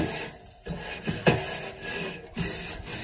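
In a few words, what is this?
grill brush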